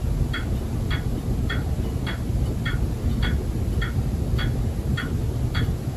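Kienzle spring-driven pendulum wall clock ticking steadily and faintly, a little under two even ticks a second from its escapement.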